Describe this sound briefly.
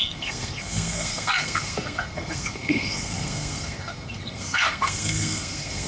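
Rural yard ambience: many short bird chirps and calls, with chickens clucking, scattered through the whole stretch.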